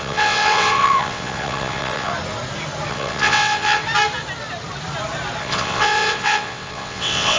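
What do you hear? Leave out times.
Street crowd chatter and traffic.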